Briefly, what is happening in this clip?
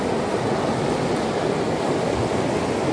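Mountain river rushing over rocks and through whitewater rapids: a steady, full rush of water.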